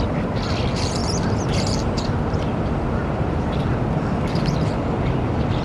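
European starlings, adults and brown juveniles, giving short high chirping calls in bunches near the start and again about four and a half seconds in, over a steady low rush of background noise.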